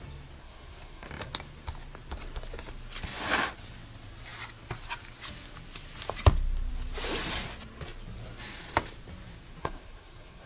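Desk-top handling of a disc-bound paper planner and sticker books: rustling and sliding of paper and sticker pages with small clicks, and a single thump past the middle as the planner is moved on the wooden desk.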